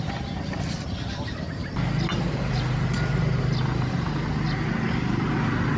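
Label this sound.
knife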